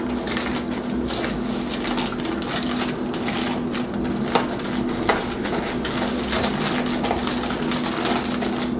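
Aluminium foil crinkling and crackling irregularly as hands wrap it around a rolled paper cone.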